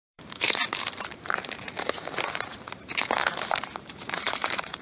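Footsteps crunching on frozen leaf litter and patchy snow, starting about half a second in, with irregular crackling and crumpling between the steps.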